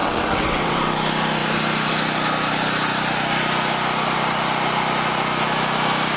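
Predator 9000-watt portable generator's 420cc single-cylinder engine running steadily with no load on it, shortly after a cold start, heard close up.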